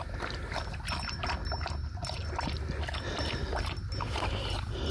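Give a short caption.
Husky lapping water from a small rock pool: a quick, irregular run of wet clicks and slurps.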